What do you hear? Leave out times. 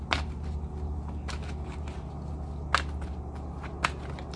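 A deck of cards being hand-shuffled: soft rubbing of cards with irregular sharp clicks as cards strike each other. A steady low hum runs underneath.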